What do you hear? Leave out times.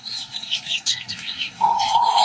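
A flock of hungry young chicks peeping constantly with rapid, high peeps, mixed with short lower calls that come in runs of several at a time.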